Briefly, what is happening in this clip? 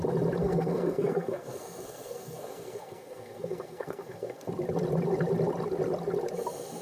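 Scuba diver breathing through a regulator underwater, heard through the camera housing.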